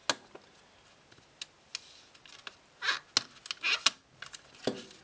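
Folding knife cutting and scraping at cardboard packaging: irregular sharp clicks and short scrapes, busiest about three to four seconds in.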